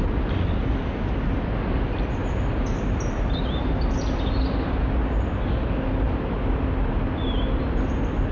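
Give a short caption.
Small birds chirping now and then over a steady low rumble with a faint hum.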